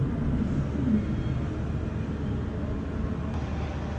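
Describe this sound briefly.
Steady low hum and background noise of a large praying congregation in a mosque hall during a silent pause, with the worshippers in prostration and no recitation.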